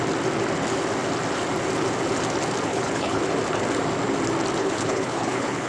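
Mango chutney (chopped raw mango in sugar syrup) bubbling steadily at a boil in a steel pot, stirred with a silicone spatula in the second half.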